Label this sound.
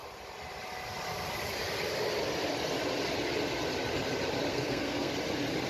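freight train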